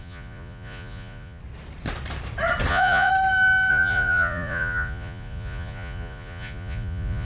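A rooster crowing once, about two and a half seconds in: one loud call held at a steady pitch for about two seconds, dropping at the end.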